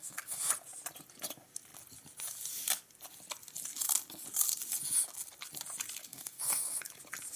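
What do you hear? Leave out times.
French bulldog biting and chewing a raw napa cabbage leaf: a continuous run of irregular crunches.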